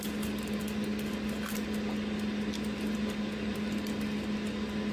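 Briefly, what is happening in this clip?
Steady hum of a running kitchen appliance, one constant low tone, with a few faint metallic ticks and scrapes from metal tongs on the aluminium foil as salmon fillets are turned.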